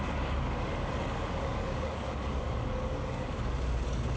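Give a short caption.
Leitner LH500 snowcat's MAN D2866 six-cylinder diesel running under load as the tracked machine pushes maize silage with its blade, the engine note rising and falling.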